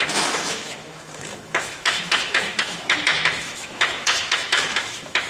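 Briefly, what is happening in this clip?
Chalk writing on a blackboard: an irregular run of sharp taps and scratchy strokes as letters are chalked one after another.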